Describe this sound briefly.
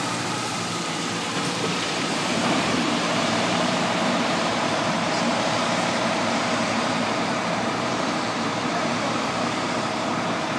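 Fire truck siren winding down in one long falling wail.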